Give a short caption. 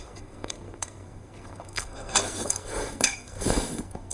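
Chopsticks clicking and scraping against a small ceramic bowl as noodles are shovelled into the mouth, with eating noises in between.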